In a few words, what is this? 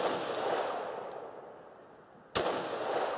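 pistol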